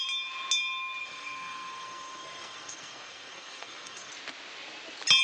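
A hanging metal temple bell struck three times, twice in quick succession near the start and once more about four and a half seconds in, each strike ringing on and slowly fading.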